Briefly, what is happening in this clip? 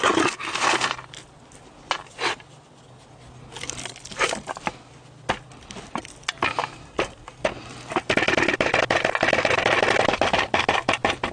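Roasted acorns cracking and crunching under a hand-held rock pestle in a metal pan as they are ground into meal for flour.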